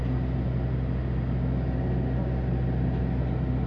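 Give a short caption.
Steady engine drone and rolling noise heard from inside a vehicle moving slowly across an airport apron, with an unchanging low hum and no breaks.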